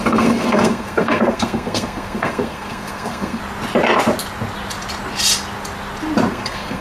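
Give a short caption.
Irregular knocks and clatters of a wooden board and a metal bar clamp being handled and set up on a wooden workbench.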